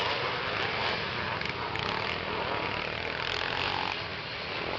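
A pack of motocross bikes racing, many dirt-bike engines running together in a steady, dense drone.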